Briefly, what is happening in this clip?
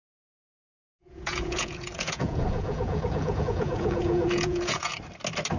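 After a gap of silence, an old car's ignition key clicks several times as it is turned in its lock, with the bunch of keys on the ring jangling, over the low running noise of the car.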